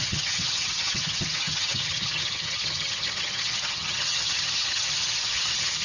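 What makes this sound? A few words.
frying meat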